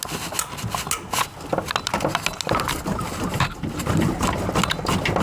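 Hands working a rubber lower radiator hose loose from the water pump, with many irregular clicks, knocks and rubbing.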